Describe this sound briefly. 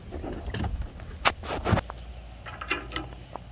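Light metallic clinks and knocks from small ride-on railway cars and their couplers.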